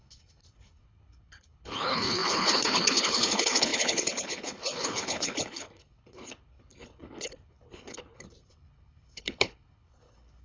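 Electric sewing machine running for about four seconds, its needle going in a rapid, even rhythm that slows just before it stops. A few short clicks and rustles follow.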